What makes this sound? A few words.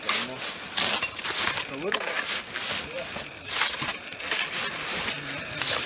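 footsteps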